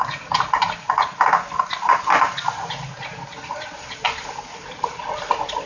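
A spoon beating thick icing-sugar-and-water paste in a glass bowl, clinking against the glass in quick, irregular taps. The taps thin out for a couple of seconds past the middle, then pick up again near the end.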